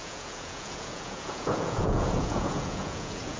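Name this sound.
thunderstorm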